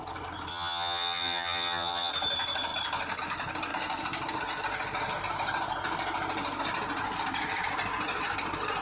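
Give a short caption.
Tractor-mounted reaper-windrower cutting standing wheat: a steady mechanical clatter from the cutter bar over the running tractor engine, with a few sharp clicks.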